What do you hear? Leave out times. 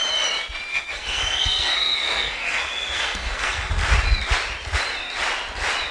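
An audience applauding in a large hall.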